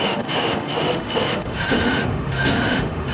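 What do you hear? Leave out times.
Metal being worked by a machine tool.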